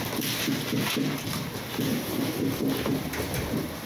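Dry-erase marker writing on a whiteboard: a quick, irregular run of short strokes as letters are written.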